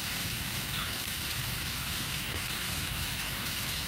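Light rain with scattered drops ticking onto a small pond, one sharper drop about two and a half seconds in, over a steady low background rumble.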